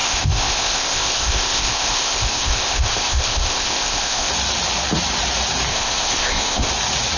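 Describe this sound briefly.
Burger patties and butter sizzling steadily on a hot Blackstone flat-top griddle, with a few light knocks scattered through.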